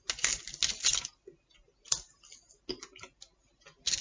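Crisp clicks and crackles of pizza being torn apart by hand over aluminium foil and eaten: a dense run of crackling about a third of a second in, lasting about a second, then a few scattered single clicks.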